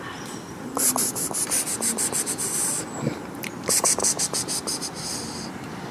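An insect's high, rapidly pulsed buzzing in two bursts of about two seconds each: the first about a second in, the second shortly before the four-second mark.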